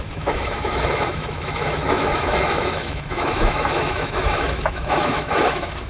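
Matchstick heads flaring one after another as the flame runs along a chain of matchsticks: a faint, continuous rasping burn with a few small clicks.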